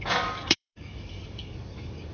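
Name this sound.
peanuts on metal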